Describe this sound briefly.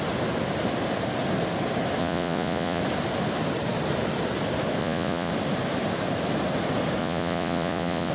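Waterfall cascade: whitewater rushing and splashing over rock in a steady, loud roar.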